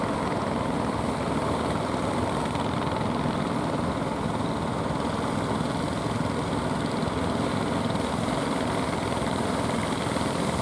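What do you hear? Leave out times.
Engines of wooden fishing boats running steadily, over an even wash of breaking surf.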